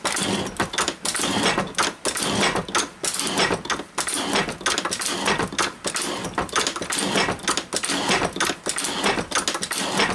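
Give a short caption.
Antique metal shaper running, its ram stroking back and forth in a steady, rhythmic clatter as the tool takes a fine cut along a steel plate.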